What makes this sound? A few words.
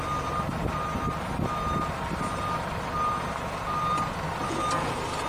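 backup alarm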